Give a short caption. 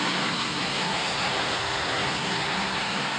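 Modified pulling tractor running at full power.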